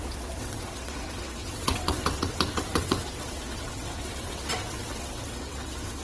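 Diced chicken and green peppers sizzling in a metal pot while a wooden spoon stirs them. The spoon knocks against the pot in a quick run of about eight taps two to three seconds in, and once more near the five-second mark.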